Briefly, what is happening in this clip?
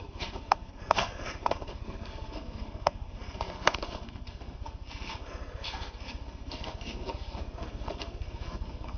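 A dog moving around on a couch.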